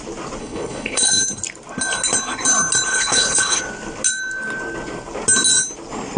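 A spoon clinking against a porcelain coffee mug, several light strikes over a few seconds, each leaving a clear ringing tone.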